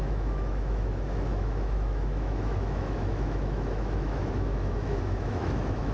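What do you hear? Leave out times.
Tour boat's engine running steadily under way, a low drone over the rushing wash of its wake churning the river water.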